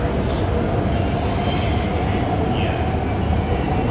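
JR 205 series electric commuter train pulling away at low speed: a steady rumble from the running gear with a single tone that rises slowly in pitch.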